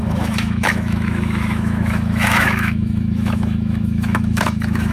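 Skateboard with urethane wheels rolling on asphalt, a steady low rumble, with two sharp clacks of the board, one about a second in and one near the end.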